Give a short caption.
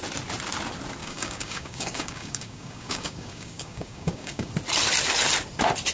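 Spatula stirring thick fritter batter in a plastic bowl: a run of light clicks and scrapes.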